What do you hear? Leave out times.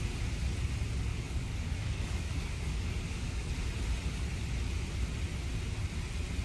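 Steady low rumble with a hiss over it, heard from inside the passenger lounge of the MV Loch Seaforth ferry in a storm: the ship's running engines and the storm outside.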